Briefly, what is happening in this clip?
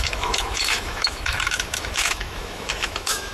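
Irregular metallic clicks and rattles of a hunting rifle's action being handled as it is unloaded, the cartridge taken out.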